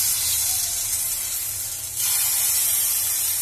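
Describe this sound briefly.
Suji appe batter sizzling as spoonfuls drop into the hot, oiled cavities of an appe pan. The sizzle swells each time a fresh spoonful goes in, with a few sharp clicks along the way.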